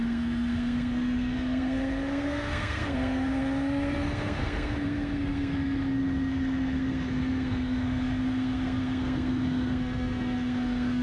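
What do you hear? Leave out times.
BMW S1000RR inline-four sport bike with an Akrapovic slip-on exhaust, running at a steady cruising pace under a constant rush of wind.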